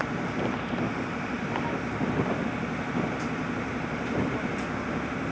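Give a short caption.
Ferry boat's engine running steadily, a constant low hum under an even rushing noise.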